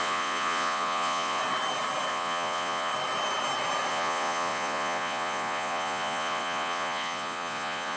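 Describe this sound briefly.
Electric heat gun running steadily, a continuous fan whir with a steady motor whine, as hot air is played over wet epoxy resin to blend the colours.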